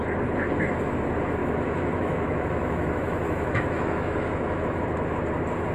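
Steady rumble of a city bus heard from inside the passenger cabin, with one brief click a little under four seconds in.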